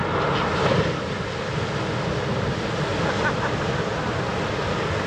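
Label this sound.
ship horn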